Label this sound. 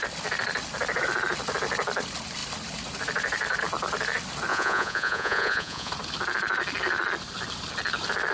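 frog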